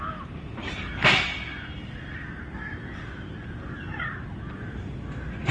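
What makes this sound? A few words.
crow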